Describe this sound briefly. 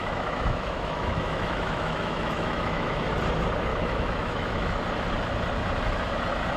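Semi truck's diesel engine running, a steady even drone.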